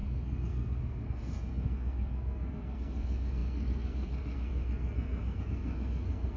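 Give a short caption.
EMD GP38 diesel locomotive's V16 two-stroke engine running with a steady low throb, growing gradually louder as the locomotive approaches.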